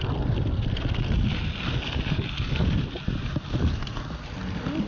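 Strong, gusting wind buffeting the microphone of a GoPro action camera on a moving mountain bike, an uneven low rumble that swells and eases.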